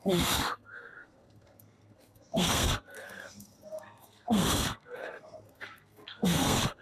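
A weightlifter's forceful breaths during barbell bench-press reps: four sharp, hissing exhalations, each with a short falling grunt, one about every two seconds, with quieter breathing between.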